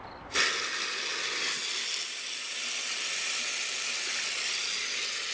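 Homemade toilet flushing at its top water pressure: a sudden, steady rushing hiss of water jetting and swirling into the bowl. It starts under half a second in and cuts off abruptly at the end.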